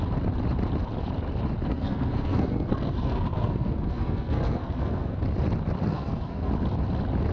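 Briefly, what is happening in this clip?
Adventure motorcycle engine running steadily while riding off-road, under heavy wind noise buffeting the microphone.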